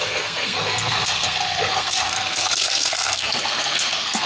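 Chicken broth poured from an enamel pot into an enamelware pan, the liquid splashing and swirling in the pan, with a few light clicks.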